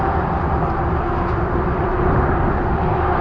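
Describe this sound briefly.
Steady vehicle noise: a low rumble with road hiss, holding level throughout.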